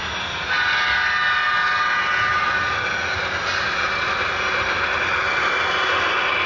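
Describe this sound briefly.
Model diesel locomotive sound system blowing a multi-chime air horn: short chords early on.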